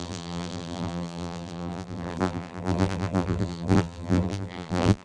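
Strong wind blasting the microphone in gusts, a steady rumbling rush broken by heavier irregular thumps in the second half, cutting off suddenly about five seconds in.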